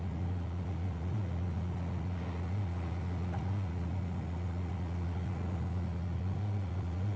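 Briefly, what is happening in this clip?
Hot air rework station blowing steadily while it heats a replacement MOSFET to reflow its solder: an even hiss over a steady low hum.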